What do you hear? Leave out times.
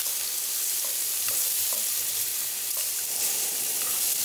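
Food frying in a hot pan: a loud, steady sizzling hiss with occasional light clicks.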